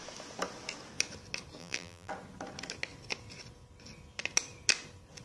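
Renault Clio door lock mechanism being worked with a screwdriver: an irregular string of sharp metallic clicks and taps, the loudest a little before the end, as the latch release is tripped.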